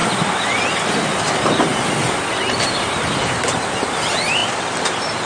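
Police SUV rolling past and coming to a stop, a steady noise of engine and tyres, with birds chirping in short rising calls about once a second. A short sharp knock comes just before a voice at the very end.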